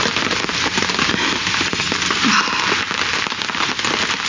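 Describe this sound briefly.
Steady rain pattering on a tarp shelter overhead: a dense, even crackle of drops.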